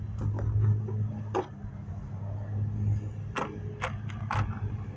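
Sharp clicks and knocks of hard plastic parts as the plastic upper intake manifold of a Ford 4.0 SOHC V6 is worked free and lifted off the engine, over a steady low hum.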